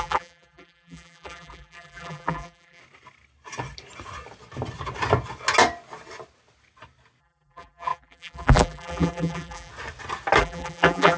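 Metal parts of an old kerosene lantern being handled on a workbench: scattered small clicks, taps and rubs, with a sharp knock about two-thirds of the way through and a busier run of clicks near the end.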